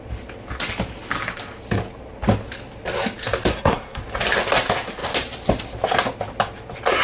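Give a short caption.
Foil wrappers of Panini Select basketball card packs crinkling and rustling in the hands, in irregular bursts, as the packs are handled and torn open.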